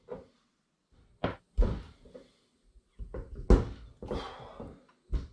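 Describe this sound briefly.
Plastic bungs being pushed by hand into glass sparkling-wine bottles: a series of irregular knocks and thumps as the bottles are pressed and jostled on the worktop.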